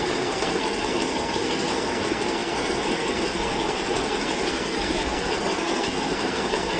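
Steady mechanical hum with no breaks, like a small motor running.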